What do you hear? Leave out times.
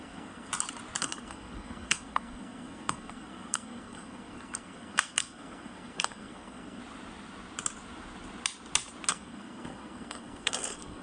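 Sharp plastic clicks and snaps at irregular intervals, some in quick clusters, from a Tenda N301 wifi router's plastic case being handled and opened, over a steady background hum.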